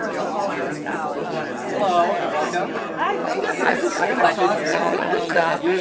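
Many people talking at once: overlapping conversations of a group split into small discussions around a room.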